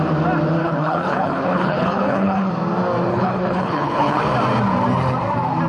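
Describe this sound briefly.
Several banger racing cars' engines running and revving together, their pitches rising and falling throughout as the cars race round the track.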